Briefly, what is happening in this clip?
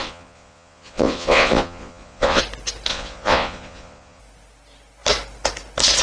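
An iPhone 13 Pro Max cardboard box handled in the hands: scattered taps and knocks of fingers on the box, in small clusters.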